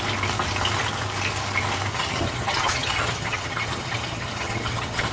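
Marinated vanjiram (seer fish) steaks shallow-frying in oil in a nonstick pan: steady sizzling dotted with many small crackles and pops.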